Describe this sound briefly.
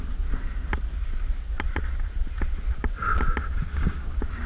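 Mountain bike rattling and clicking irregularly as it rides over a dirt trail, under a constant low wind rumble on the microphone.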